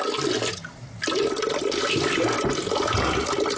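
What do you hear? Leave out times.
Tap running into a bathroom sink.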